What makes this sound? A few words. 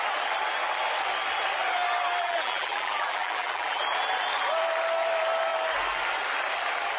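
applause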